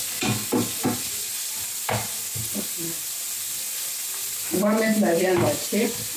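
Raw minced meat sizzling in hot oil in a frying pan as it is scraped in from a bowl with a wooden spoon, a steady hiss with a few sharp knocks of spoon on bowl. A voice is briefly heard twice, loudest about five seconds in.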